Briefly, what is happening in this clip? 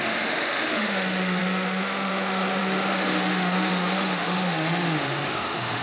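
John Deere pulling tractor's turbocharged diesel engine at full power hauling the sled down the track, with a high turbocharger whistle over the engine.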